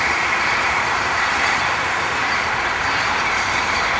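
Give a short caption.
Steam locomotive working with its train in the distance: a steady wash of steam and running noise with no distinct exhaust beats, swelling a little at times.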